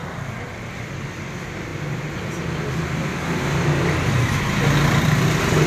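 A passing road vehicle's engine, a steady low hum that grows louder from about two seconds in as it draws near.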